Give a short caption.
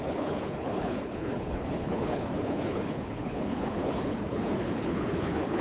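Freight train cars (tank cars, covered hoppers and autoracks) rolling past close by, a steady noise of steel wheels running on the rails.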